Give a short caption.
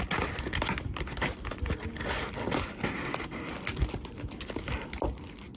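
Foil Pokémon booster pack wrappers crinkling and crackling as the packs are handled in and lifted out of an opened cardboard booster box.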